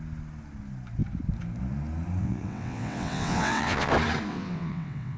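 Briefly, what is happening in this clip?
Turbocharged K-series four-cylinder engine in a Ford Sierra accelerating hard past.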